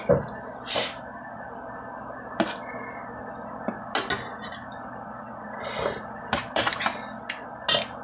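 Metal spoon and fork clinking and scraping against a stainless steel soup pot and a plate while eating, in irregular clinks and taps.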